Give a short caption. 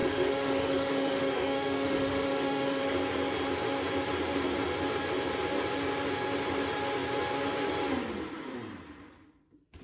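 Singer Peppy Delite mixer grinder switched on, its motor running at a steady high hum and whine as it churns cream with water to bring out butter.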